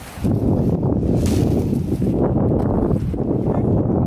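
Wind buffeting the microphone: a ragged, low rumble that sets in about half a second in.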